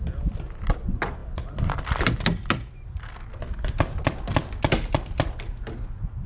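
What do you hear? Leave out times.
Paintball markers firing.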